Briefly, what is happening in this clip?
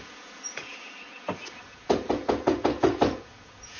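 A few light single steps.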